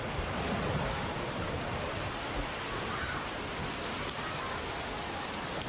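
Steady rushing and splashing of water as a rider slides down an open water slide and through the spraying runout into shallow pool water.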